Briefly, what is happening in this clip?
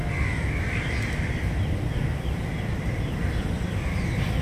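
Birds calling again and again over a steady low hum of city traffic.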